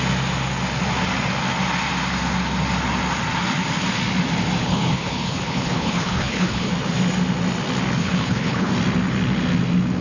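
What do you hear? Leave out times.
Lockheed C-130HS Hercules' four Allison T56 turboprop engines running as the aircraft moves along the runway.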